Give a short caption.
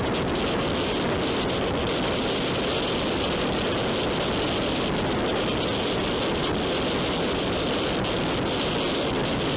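Steady wind rush on the microphone of a motorcycle at highway speed, about 130 km/h, with the Yamaha Tracer's engine and tyre noise running evenly underneath.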